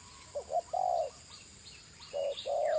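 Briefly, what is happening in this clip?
Spotted doves cooing over and over in short phrases of low, mellow coos. Between the coos, other birds give high, quick calls that slide downward in pitch.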